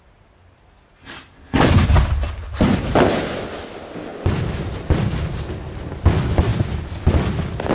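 Large cylinder firework shells going off at close range: after a quiet start, about ten heavy booming salute reports, beginning about one and a half seconds in and coming every half second or so, each ringing on into the next.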